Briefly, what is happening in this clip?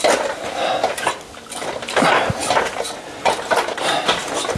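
Irregular knocks, clinks and footfalls of someone climbing a ladder.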